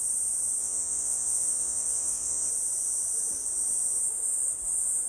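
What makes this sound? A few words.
insects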